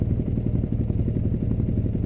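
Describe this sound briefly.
Motorcycle engine running, heard from the riding bike.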